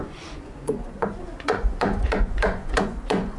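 Hammer tapping a chisel into a wooden door frame in a steady rhythm of about three blows a second. Near the end, a loud, steady rushing noise cuts in over the taps.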